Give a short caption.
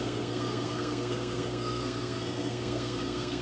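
Reef aquarium's water circulation running: a steady low pump hum under a constant wash of moving water.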